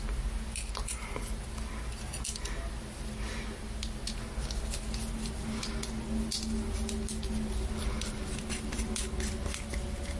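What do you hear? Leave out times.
Irregular small metallic clicks and taps of a screwdriver turning a screw into a VEX metal C-channel as the parts are handled, over a faint steady hum.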